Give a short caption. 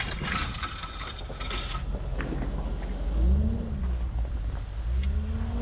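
Land Rover Discovery 2 engine working off-road over rocks, with two short blips of throttle.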